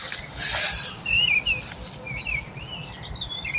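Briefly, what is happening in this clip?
Songbirds singing faintly: short warbled phrases.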